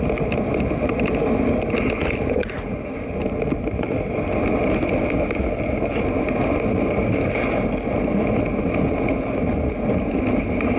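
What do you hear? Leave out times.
Dog sled being pulled through deep fresh snow while breaking trail.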